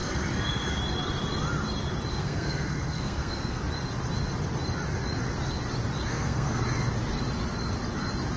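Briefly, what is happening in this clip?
Birds calling again and again over a steady low hum of city traffic. A faint steady high tone runs along underneath.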